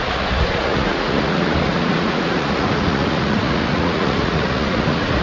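Steady rushing of a small mountain creek flowing over stones, with gusty wind rumbling on the microphone underneath.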